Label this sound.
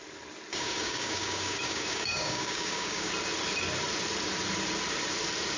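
simmering curry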